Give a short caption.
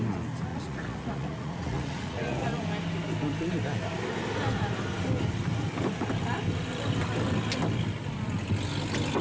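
Long-tail boat engine running steadily with a low hum.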